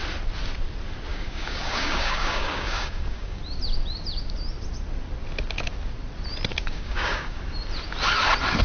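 Small birds chirping, a run of short high calls with quick pitch flicks around the middle, over several soft rustling swishes and a low steady rumble.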